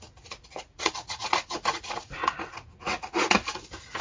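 A small handheld edge-distressing tool scraping along an edge in quick repeated strokes to rough it up, sparse at first and then faster from about a second in.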